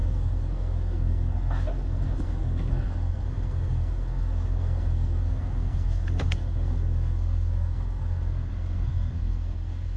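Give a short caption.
A small center-console fishing boat's motor runs steadily under way: a deep, even rumble with a steady hum over it.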